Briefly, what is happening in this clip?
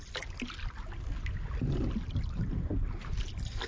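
Paddles dipping and splashing in slow river water, with water lapping at a canoe hull.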